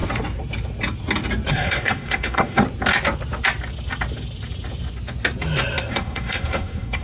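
Scattered sharp clicks and taps of hand work on the fittings and lines around a brake master cylinder and booster, irregular rather than rhythmic. A few louder clicks come near the middle and again about six seconds in.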